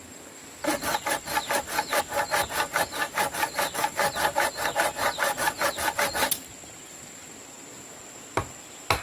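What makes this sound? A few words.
saw and chisel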